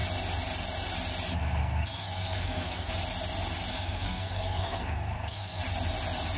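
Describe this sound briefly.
Motor-driven sanding disc running steadily.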